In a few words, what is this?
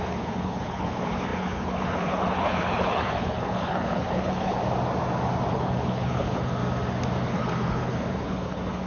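siren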